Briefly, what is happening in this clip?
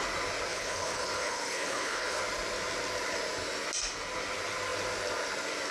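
Electric hand mixer running steadily, its beaters working through a thick creamy mixture in a stainless steel bowl with an even motor hum.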